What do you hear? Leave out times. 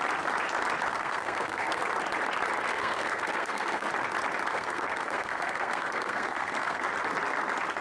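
A room full of people applauding steadily.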